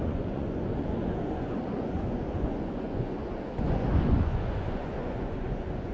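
Ocean surf washing onto a beach, a steady rush of waves with wind on the microphone; a louder, deeper rush swells up about four seconds in.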